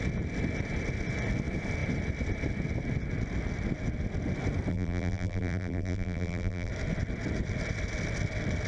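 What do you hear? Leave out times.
Suzuki GSF600 Bandit's inline-four engine running at a steady cruise, mixed with wind rumble on the microphone, with a steady faint high whine over it.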